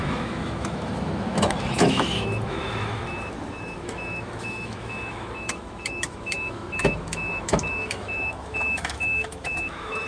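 A 1989 Toyota Land Cruiser's door is opened with a click about one and a half seconds in, then the truck's warning chime beeps steadily about twice a second, with a couple of knocks along the way.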